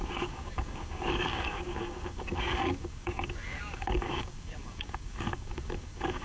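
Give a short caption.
People talking, with scraping, rubbing and sharp clicks from a hand-held camera pole being gripped and moved, over low rumbling on the microphone.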